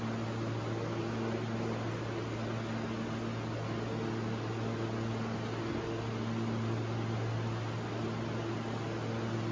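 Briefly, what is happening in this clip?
R160 subway train standing with its doors open, its air-conditioning and onboard equipment giving a steady low hum with a hiss over it.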